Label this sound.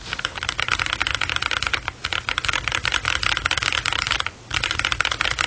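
mechanical keyboard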